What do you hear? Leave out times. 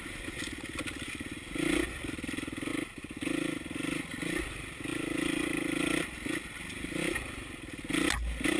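Dirt bike engine revving up and down over rough singletrack, the revs climbing and falling as the throttle is worked.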